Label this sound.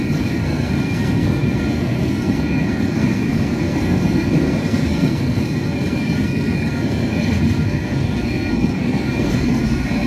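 freight train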